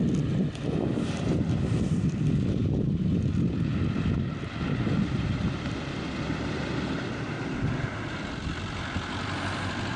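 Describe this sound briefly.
1999 Ford F-250's 7.3-litre Power Stroke turbo-diesel V8 running.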